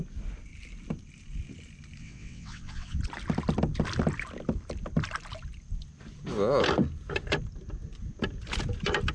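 A crappie being reeled in and landed beside a fishing kayak: splashing, sharp clicks and knocks of reel and gear, over a low steady rumble of wind and water. A short wavering vocal sound comes about six and a half seconds in.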